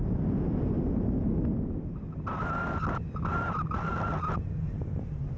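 Airflow buffeting the microphone of a pole-mounted camera in tandem paraglider flight. About two and a half seconds in come three short beeps at one steady high pitch.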